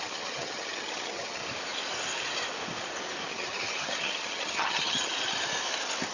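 1:18-scale off-road RC car driving on the track, its faint high motor whine rising and falling over outdoor background noise, with one sharp knock about four and a half seconds in.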